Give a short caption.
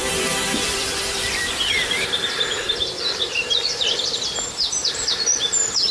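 Songbirds singing: a run of short high chirps and whistles.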